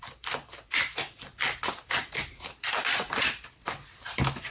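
Tarot cards being shuffled by hand: a run of quick, irregular clicks and flicks as the cards slap against each other.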